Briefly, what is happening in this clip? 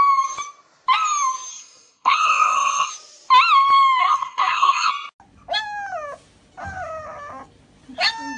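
A husky howling and crying in long, drawn-out calls in distress at being held down for an injection.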